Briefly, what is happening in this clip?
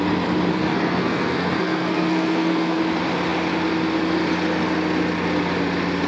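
Heavy diesel engines of a Case Magnum tractor and a JCB telehandler working silage in a clamp.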